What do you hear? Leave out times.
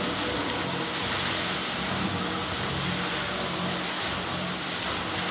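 Fountain jets spraying and water splashing back into the basin, a steady rushing hiss, with low tones running underneath.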